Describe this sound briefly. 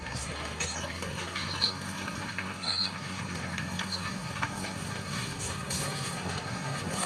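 Caterpillar D6T crawler dozer's diesel engine running steadily under load while it pushes over scrub trees.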